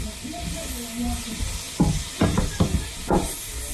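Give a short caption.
Vegetables sizzling with a steady hiss in a frying pan.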